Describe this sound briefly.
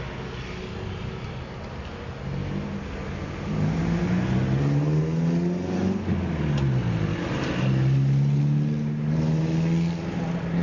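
Road traffic: a steady hum of motor vehicles.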